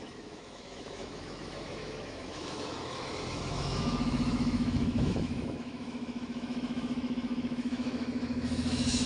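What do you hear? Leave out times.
Proterra Catalyst BE40 battery-electric bus standing at a stop with a steady electric hum among street traffic noise.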